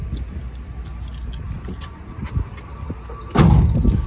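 A low steady rumble with faint ticks, then one loud, short thump about three and a half seconds in that dies away quickly.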